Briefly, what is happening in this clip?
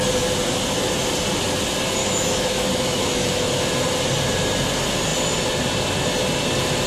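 Inline PCB cleaning machine running: a steady, loud hiss of its pumps and wash section, with a steady hum underneath.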